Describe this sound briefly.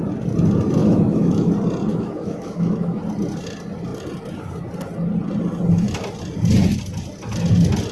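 Wind buffeting the microphone together with the running noise of a moving road vehicle, a low rumble that rises and falls in gusts.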